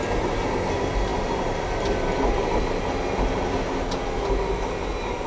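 Cat large track-type dozer running under load as its blade cuts into and fills with loose material: a steady engine and track drone, heard from inside the cab.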